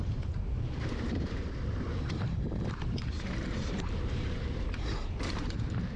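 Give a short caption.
Downhill mountain bike rolling fast over a dirt trail: steady wind rumble on the action camera's microphone and tyre noise, with frequent short rattles and clicks from the bike over bumps.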